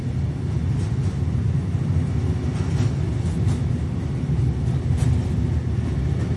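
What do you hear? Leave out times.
Intermodal freight train hauled by a Railpool E186 (Bombardier TRAXX) electric locomotive.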